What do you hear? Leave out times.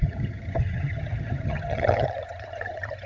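Muffled underwater sound from a waterproof camera held under the sea: a steady murky wash of moving water, broken by scattered clicks and a few low knocks.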